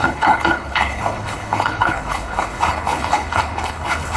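Irregular small metallic clicks, taps and scrapes as an aluminium plate is shifted against a metal mounting plate and a bolt is started in its hole with a hand driver. The sharpest click comes about half a second in.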